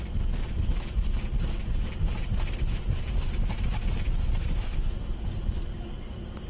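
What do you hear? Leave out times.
Vehicle driving on a highway: a steady, loud low rumble of road and engine noise.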